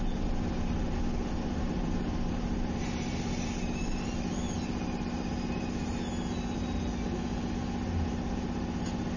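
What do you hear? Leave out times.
Interior sound of a BKM 333 trolleybus: a steady electric hum and rumble.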